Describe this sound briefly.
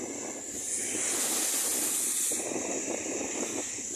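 Storm-driven lake waves crashing against a seawall and splashing over the railing, over a steady rush of water.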